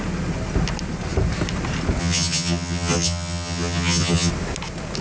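Car's engine and tyres rumbling steadily at a slow crawl, heard from inside the cabin, with scattered sharp clicks and pops over it.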